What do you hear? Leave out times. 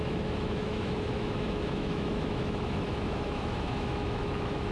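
Motorcycle engine running at a steady high cruise, one unbroken engine note holding its pitch, under a constant rush of wind over the microphone.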